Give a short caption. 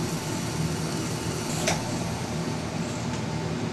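Nova wood lathe running at about 1,200 rpm with a pine disc spinning on it while a hand-held pad is pressed against the turning wood, a steady hum.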